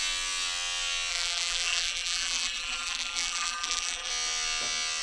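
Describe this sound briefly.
Electric beard trimmer buzzing steadily as it is run over a beard.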